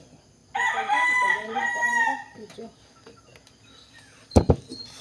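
A rooster crowing once, a single call of under two seconds starting about a second in. Near the end come two sharp knocks close together, louder than the crow.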